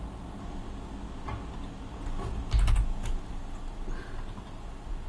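A handful of scattered, separate clicks from a computer keyboard and mouse, with a dull knock about two and a half seconds in, over a low room hum.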